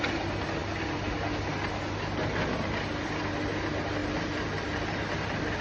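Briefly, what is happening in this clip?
Drill press running as its bit cuts into a metal block, with a steady motor hum.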